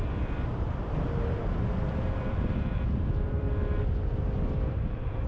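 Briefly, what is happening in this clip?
Car driving, heard from the car itself: a steady, loud low rumble of road and engine noise.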